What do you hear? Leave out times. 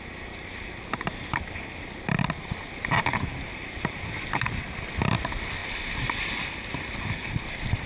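Whitewater rapids rushing steadily around a kayak.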